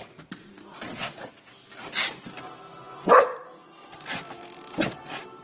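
A boxer dog gives one short, loud bark about three seconds in, with several shorter, quieter noises around it as it noses and paws at the snow.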